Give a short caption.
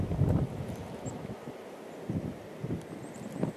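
Wind blowing through a snowstorm.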